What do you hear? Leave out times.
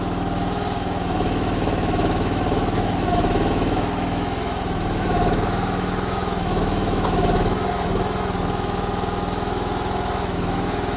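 Briggs gas engine of a KYMRON XH14 mini excavator running steadily at part throttle while digging, its sound swelling and easing several times as the Parker hydraulic pump takes load.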